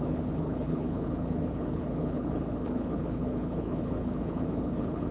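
Steady low hum inside a parked van's cab, with a faint steady tone running through it: the van's engine idling.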